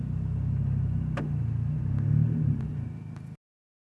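A steady low rumble with a single faint click, which cuts off abruptly to dead silence about three and a half seconds in.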